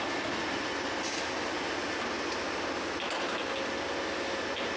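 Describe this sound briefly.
Railroad work train rolling along the track.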